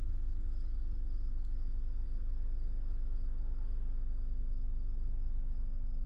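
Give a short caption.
A loud, steady low drone of several held tones, a dark ambient sound bed that starts and stops abruptly at edits, over a faint steady high insect chirring.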